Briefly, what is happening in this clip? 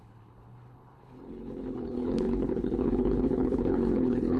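Suzuki GSX-R1000's 999 cc inline-four engine running loud and steady through its aftermarket Voodoo exhaust tip.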